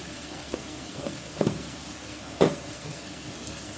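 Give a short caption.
Spice paste and powdered spices frying gently in oil in a steel kadai, a steady low sizzle. Several short sharp knocks break it.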